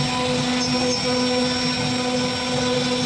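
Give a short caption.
CNC wood router's spindle running with a steady high whine while its bit carves a relief into a wooden panel, the rasp of the cutter in the wood underneath.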